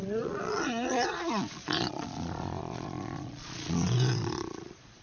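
African lions snarling and growling while mating, a wavering snarl followed by a loud, low growl about four seconds in as the lioness snarls at the male.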